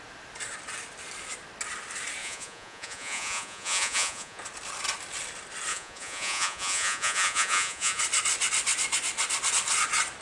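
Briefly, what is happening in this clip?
Quick, hissy rubbing strokes on the stained wooden hull of a model ship as tung oil finish is worked into the wood.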